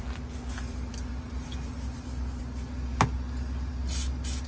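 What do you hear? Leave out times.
A steady low hum with scattered sharp clicks and light rattles, from hands and tools handling the plastic outside vent cover and the parts of an RV absorption fridge's rear compartment.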